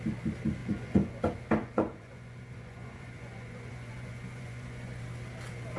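Knife chopping on a wooden cutting board: about eight quick knocks, roughly four a second, growing louder and stopping about one and a half seconds in, over a steady low hum.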